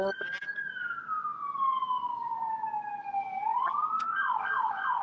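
Emergency vehicle siren wailing, slowly falling in pitch over about three seconds, then rising and switching to a fast warble near the end.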